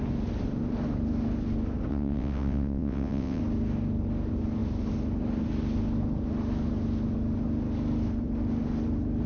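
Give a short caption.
Jet ski engine running steadily under way, with water repeatedly slapping and spraying against the hull over the chop and wind buffeting the microphone.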